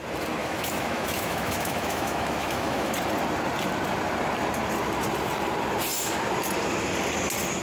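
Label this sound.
traffic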